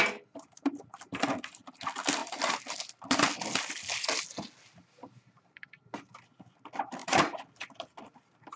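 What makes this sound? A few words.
shrink wrap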